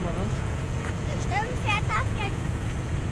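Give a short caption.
Tractor diesel engines running as tractors drive slowly past close by.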